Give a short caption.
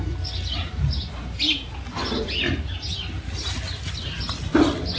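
Small birds chirping: many short, high calls scattered throughout, over a low steady rumble.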